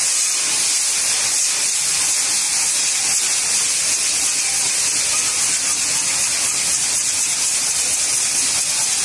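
Traditional gunpowder fireworks wheel (chakra) burning, a loud steady hiss of its fire jet with a fine crackle.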